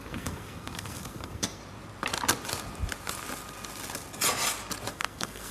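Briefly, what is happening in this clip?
Plastic food packaging crinkling and rustling, with light clicks and taps of kitchen utensils.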